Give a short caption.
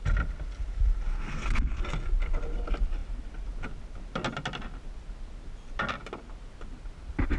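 Knocks and clunks of a canoe being set down and handled on a rock shore.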